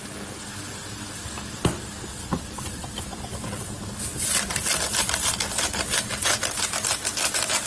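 A single sharp knock about one and a half seconds in, then from about halfway a fast, even run of ratcheting clicks, about six a second, from a hand-twisted spice grinder being turned over the pan to season it.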